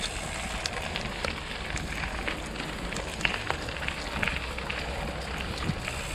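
Gravel bike tyres rolling along a dirt towpath, a steady rumble with small clicks and rattles, with wind on the microphone. Near the end a bicycle bell rings and keeps ringing.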